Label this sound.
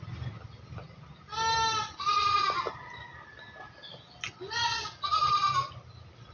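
livestock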